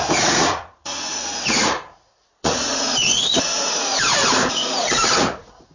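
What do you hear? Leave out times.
Wooden boards being cut with woodworking tools, in short clips joined by abrupt cuts: bursts of tool noise.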